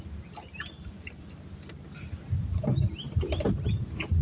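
Short, high chirps of a small bird repeating in the background, over scattered clicks. About two and a half seconds in comes a sharp, loud knock, then a second of low rumbling handling noise close to the microphone.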